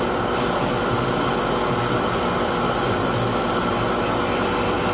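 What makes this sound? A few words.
background noise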